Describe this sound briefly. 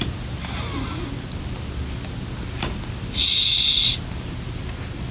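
A woman saying isolated digraph sounds without vowels.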